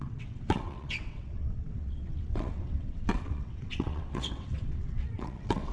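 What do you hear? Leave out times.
Tennis rally on a hard court.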